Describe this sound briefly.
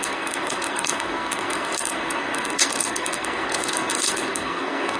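Packaging of a snack being handled and opened.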